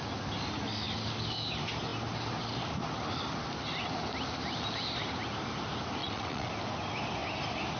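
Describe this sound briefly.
Outdoor ambience of birds chirping here and there.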